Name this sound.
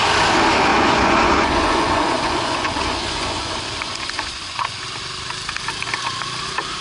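motorcycle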